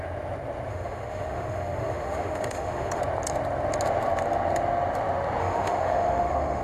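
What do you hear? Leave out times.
GAZ-66 army truck driving toward the listener along a muddy track, its engine running steadily and growing louder as it approaches.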